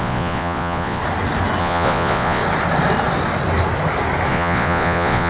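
00 gauge model trains running on the layout: a steady rumble of small electric motors and wheels on track, with faint scattered clicks.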